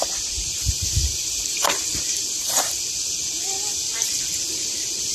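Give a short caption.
Kitchen knife chopping onion on a wooden cutting board.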